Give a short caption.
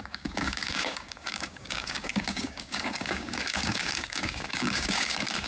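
Crinkling and rustling of a SpaceBar disposable vape's packaging being handled and opened by hand, with many small irregular clicks and scrapes.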